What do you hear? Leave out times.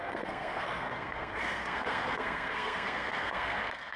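Ice hockey players skating: blades scraping and carving on the ice, with many sharp irregular clacks of sticks on pucks, in a large ice arena.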